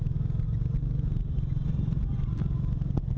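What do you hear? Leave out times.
Motor scooter pulling a sidecar, its engine running in a steady low drone while riding along.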